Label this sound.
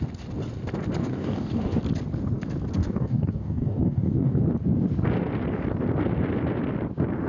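horse hoofbeats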